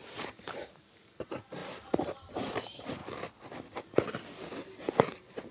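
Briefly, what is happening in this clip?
Plastic bags and cloth wrapping being handled close to the microphone.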